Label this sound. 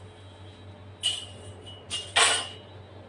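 clatter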